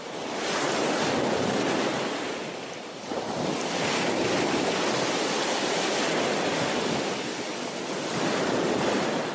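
Rushing ocean surf, fading in at the start and then swelling and falling back three times as waves break and draw away.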